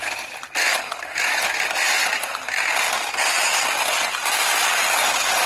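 Small rechargeable 1:24-scale remote-control Range Rover toy car driving on concrete: its electric motor and plastic gears run with a gritty whirr that surges and eases in several bursts of throttle, then cuts off suddenly at the end.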